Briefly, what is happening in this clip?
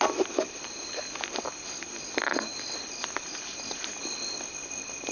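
Steady trilling of night insects, crickets among them, with scattered clicks and rustles of footsteps moving through tall grass.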